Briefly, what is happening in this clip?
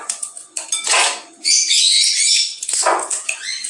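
Dry lima bean (fava) pods cracked open by hand: repeated crisp snaps and papery crackling of the brittle shells, with beans clicking onto a ceramic plate.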